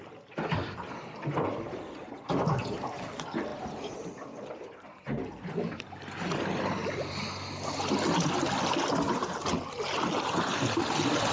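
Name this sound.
water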